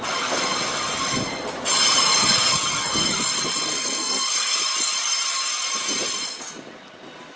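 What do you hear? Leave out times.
Southeastern Class 395 Javelin electric train running into the platform, with a high-pitched squeal from its wheels that drops out and returns several times over a rumble.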